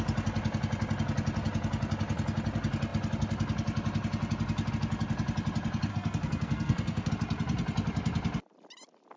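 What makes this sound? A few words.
boat engine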